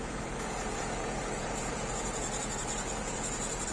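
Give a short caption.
Steady low drone of idling diesel truck engines.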